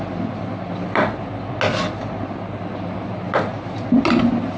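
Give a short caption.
A kitchen knife cutting dragon fruit on a wooden chopping board: about fifteen sharp, irregular clicks and taps of the blade on the board, with soft rubbing and handling between them.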